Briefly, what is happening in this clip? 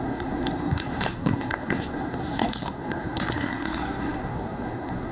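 A paper Lego sticker sheet being handled and flexed: a series of sharp clicks and taps.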